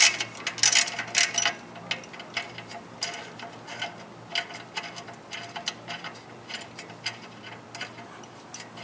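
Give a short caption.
Hand ratchet wrench clicking in quick runs as the clutch pressure plate bolts are backed off the flywheel, with two spells of ratcheting separated by a pause.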